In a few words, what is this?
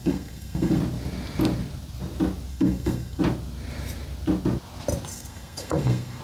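whetstone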